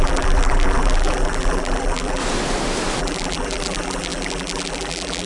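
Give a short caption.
Wind rushing, with a low rumble of wind buffeting the microphone.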